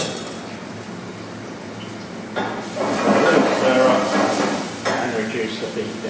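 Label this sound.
frying food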